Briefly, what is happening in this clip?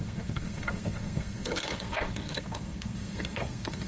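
Scattered small clicks and taps of a screwdriver and metal parts being handled on a sewing machine's needle plate and bobbin area, a few sharper knocks standing out, over a steady low hum.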